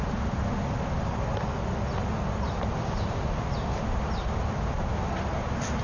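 Outdoor garden ambience: a steady low rumble of wind on the microphone, a faint steady high-pitched insect buzz, and a bird giving a string of about five short falling chirps a couple of seconds in.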